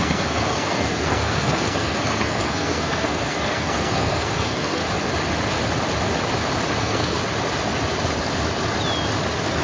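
Creek water running steadily past the rocks, an even, unbroken rushing hiss.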